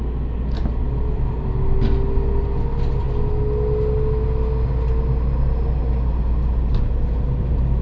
Yuanlin City, Changhua County - In a railway carriage
In a railway carriage, from Yuanlin Station to Yongjing Station
Changhua County, Taiwan, 12 May 2016